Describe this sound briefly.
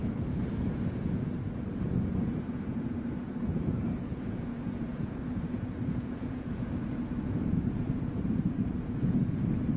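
Low, steady boat engine rumble with wind gusting on the microphone.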